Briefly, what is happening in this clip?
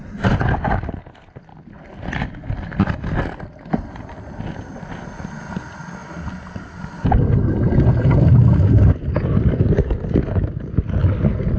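Underwater scuba sound.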